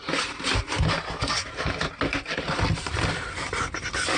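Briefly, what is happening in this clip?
Cardboard record mailer being torn and pried open by hand: cardboard rubbing, scraping and tearing, with many sharp crackles.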